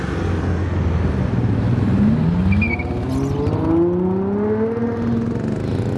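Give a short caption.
Ferrari 812's V12 accelerating away.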